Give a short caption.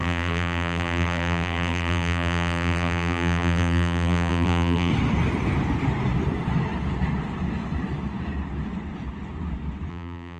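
Goods train of loaded BOXN open wagons rolling past close by, its wheels running on the rails.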